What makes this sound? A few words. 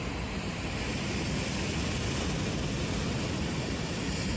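wind and surf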